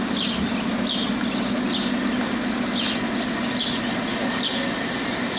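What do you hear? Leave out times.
Steady low drone of a distant diesel locomotive engine running.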